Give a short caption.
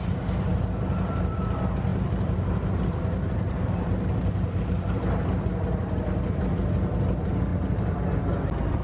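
Wooden roller coaster train running along its wooden track: a loud, steady rumble and clatter.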